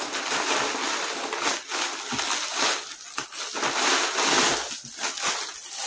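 Clear plastic packaging crinkling and rustling as it is handled and rummaged through, with irregular crackles.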